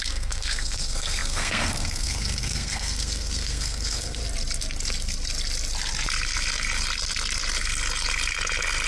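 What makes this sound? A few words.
garden hose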